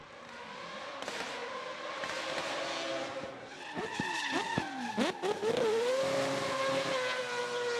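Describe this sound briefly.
Naturally aspirated, peripheral-ported 26B four-rotor engine of a Mazda RX-7 FD3S drift car screaming at high revs, its pitch rising and falling again and again as the throttle is worked through the drifts. The rear tyres squeal as they spin.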